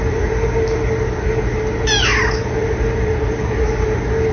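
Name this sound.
kitten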